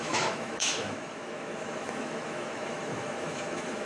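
Two quick slaps of hands striking together during sign language, about half a second apart and early on; the second is sharper and louder. Steady room hiss runs underneath.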